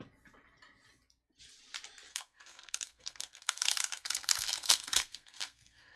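Foil trading-card pack crinkling and tearing as it is ripped open. It is a quick run of sharp crackles that starts about one and a half seconds in and is loudest in the middle.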